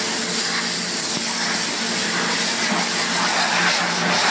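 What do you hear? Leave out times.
Pressure washer blasting the soaked emulsion out of a screen-printing screen's mesh: a loud, steady hiss of high-pressure water spray over the washer's pump hum.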